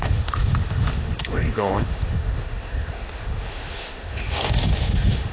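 A horse whinnies once about one and a half seconds in: a short call that falls in pitch with a quavering wobble. A shorter wavering call comes near the end, over a low rumble on the microphone.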